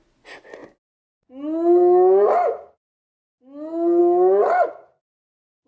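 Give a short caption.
Spotted hyena whooping.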